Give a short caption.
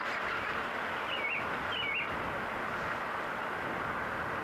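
Steady rushing noise of a bicycle rolling along a paved trail.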